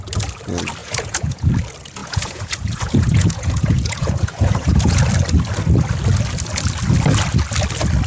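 Irregular water splashes and handling knocks in a small fishing boat, with wind buffeting the microphone.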